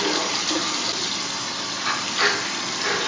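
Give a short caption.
Tap water running steadily into a sink.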